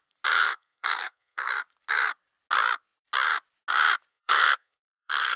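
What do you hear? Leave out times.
Crow cawing.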